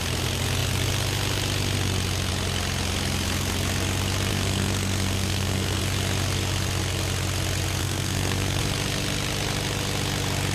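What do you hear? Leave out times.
New Holland diesel tractor engine.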